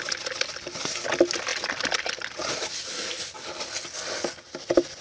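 A steel-wire dish scrubber being squeezed and worked by hand in a small plastic tub of soapy water: irregular wet crackling and sloshing as the wire and suds are pressed and stirred.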